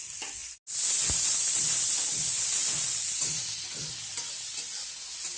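Chopped onions, garlic and green chillies sizzling in hot oil in a metal kadhai, with repeated scrapes of a metal spatula stirring them. The sizzle cuts out for an instant just under a second in, then comes back louder for a couple of seconds before settling.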